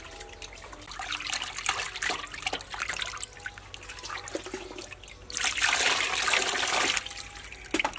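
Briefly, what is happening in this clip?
Water sloshing and splashing in a large stainless steel bowl as raw pork is washed by hand, in several uneven bursts.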